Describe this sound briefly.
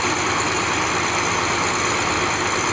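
Diesel engine of a Kirovets articulated tractor idling steadily while the tractor sits stuck in deep snow.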